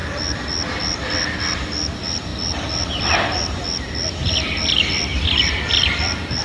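Trackside ambience: a high chirp repeats evenly about three times a second, and birds give a few short calls about halfway through, over a low rumble.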